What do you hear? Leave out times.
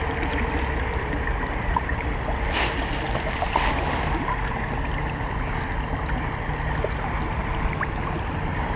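Wind rumbling on the microphone and small waves lapping against an inflatable kayak's hull.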